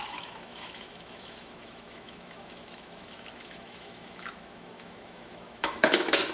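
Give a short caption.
Coffee poured from a glass drip-coffee-maker carafe into a ceramic mug: a steady liquid stream.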